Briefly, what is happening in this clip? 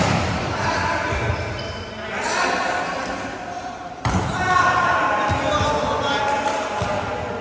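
A volleyball rally in an echoing gym hall.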